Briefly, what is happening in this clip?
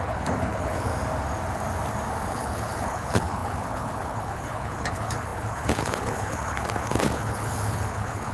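Metal tongs clicking and tapping against a charcoal grill's steel grate as red onion slices are laid on it: about ten short, irregular clicks.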